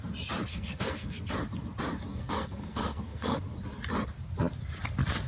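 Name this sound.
deer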